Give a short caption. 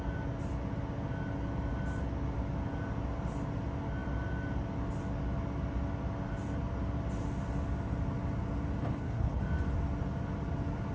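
A Class 166 Turbo diesel multiple unit running, heard from inside the carriage: the underfloor Perkins diesel and transmission give a steady drone.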